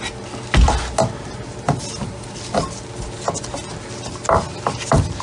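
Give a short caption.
Handling noise from a Singer Featherweight 221 sewing machine being dismantled: irregular clicks, taps and rubbing as its parts and wiring are worked by gloved hands.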